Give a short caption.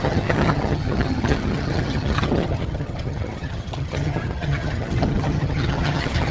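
Enduro motorcycle being ridden off-road, its engine running under heavy wind noise on the microphone.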